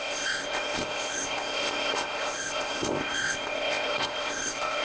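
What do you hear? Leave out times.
Table saw with a dado blade stack running steadily.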